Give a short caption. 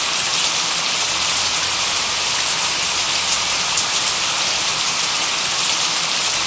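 Steady rain falling: an even hiss with small drop ticks scattered through it.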